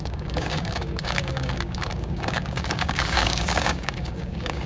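Thin plastic packaging of a frozen ready meal crinkling and rustling as it is torn open by hand, loudest about three to four seconds in. Under it runs the ship's steady low engine drone.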